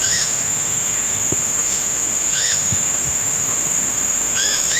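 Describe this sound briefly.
Steady high-pitched insect drone.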